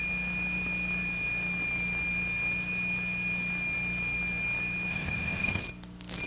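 A steady high-pitched sine-like tone over a low electrical hum. Near the end the sound drops out briefly, with a few clicks, and then returns.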